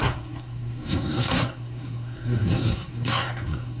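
A knife cutting through broccoli stalks, about five separate faint strokes spread a second or so apart.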